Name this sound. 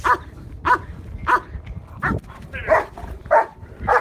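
dog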